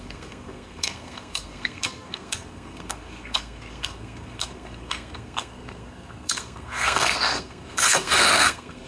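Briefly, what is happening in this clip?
A person eating cold noodles.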